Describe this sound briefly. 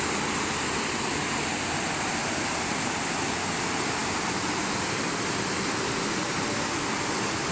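Waterfall and rapids: a steady rush of white water pouring over rock ledges.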